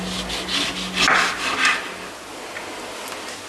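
Ceramic knife cutting a lemon on a wooden cutting board: a sharp click of the blade on the board about a second in, then a louder knock of the knife on the board near the end.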